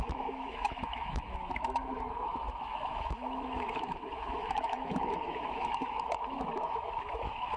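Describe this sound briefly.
Pool water churning and bubbling, heard from underwater, as arms drive foam water dumbbells back and forth through it: a steady rushing noise with scattered sharp ticks.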